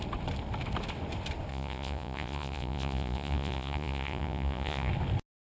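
Mountain bike riding along a dirt trail: a steady low rumble with frequent small clicks and rattles from the bike and tyres on the ground, cutting off suddenly near the end.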